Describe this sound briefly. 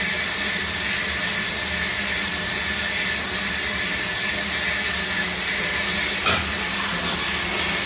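Moyer Diebel 1000HT commercial dishwasher running a cycle: a steady hiss with a thin whine and a low hum.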